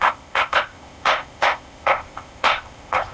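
Chalk writing on a blackboard: a run of short, sharp taps and scratches as letters are stroked out, about three a second and irregularly spaced.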